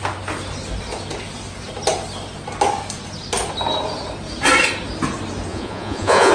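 Irregular knocks and clatter of kitchen work, about half a dozen separate hits over several seconds, the loudest near the end, over a steady low hum.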